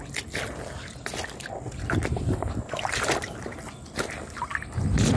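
Shallow stream running over pebbles and stones: a steady wash of water with irregular small splashes and trickles, a few of them louder.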